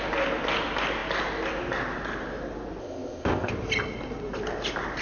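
A table tennis rally: one loud, sharp knock about three seconds in, then a quicker run of lighter clicks as the ball strikes bats and table. A low murmur of voices is heard in the hall before it.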